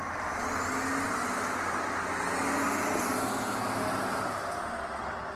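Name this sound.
wheel loader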